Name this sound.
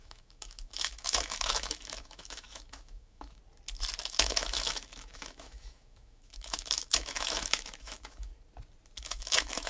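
card pack wrapper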